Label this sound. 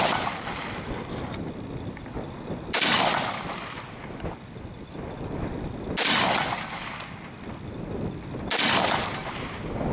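rifle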